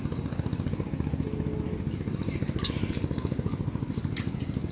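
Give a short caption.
A steady low rumble, with a few faint clicks and rustles from a cast net being picked over by hand.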